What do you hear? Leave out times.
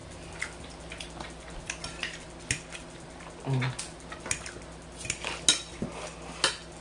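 Eating at a table: a fork clinking and scraping on a plate between bites of rotisserie chicken and salad.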